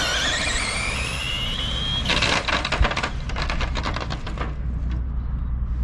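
Team Associated DR10M RC drag car launching at full throttle without the trans brake: the electric motor and drivetrain whine rises steadily in pitch for about two seconds as the car accelerates, then cuts off suddenly. A rapid run of clicks and rattles follows for about two more seconds.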